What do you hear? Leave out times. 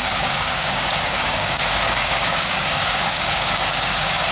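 A steady, unbroken rumble and hiss, like a machine or fan running, with no clear events in it.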